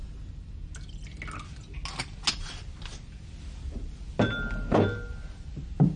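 Glass clinking against glass and liquid being poured as a drink is poured into a glass. Scattered light clinks and knocks, the loudest about four and a half seconds in with a brief ring.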